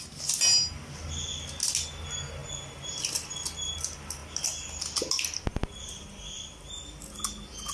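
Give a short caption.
A steel spoon and an egg tapping and clinking against a bowl in a series of sharp taps, as an egg is cracked open into the bowl. A bird chirps repeatedly in the background.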